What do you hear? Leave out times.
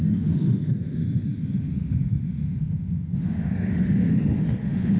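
Modern low-floor articulated electric trams passing on snow-covered track, a steady low rumble of wheels on rail.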